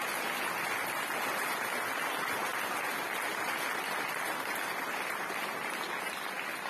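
Audience applauding steadily, then tapering off over the last couple of seconds.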